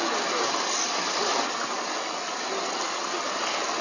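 Steady outdoor background noise, with a faint distant voice near the start.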